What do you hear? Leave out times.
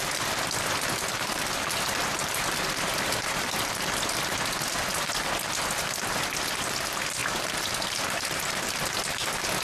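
Steady rain falling on a surface, a dense even patter of many small drops.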